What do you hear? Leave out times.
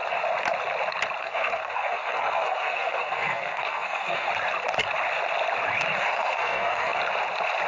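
Choppy sea water splashing and gurgling against the hull of a sit-on-top fishing kayak, with a few sharp knocks.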